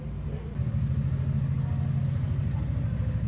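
A steady low rumble that grows louder about half a second in.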